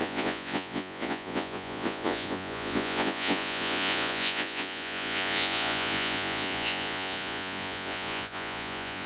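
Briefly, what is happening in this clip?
R46 subway train pulling out of the station.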